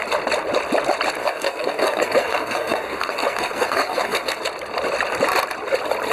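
Inboard engine's wet exhaust discharging cooling water at the yacht's hull side: irregular splashing and gurgling of water spurting into the sea, a sign the engine's raw-water cooling is circulating.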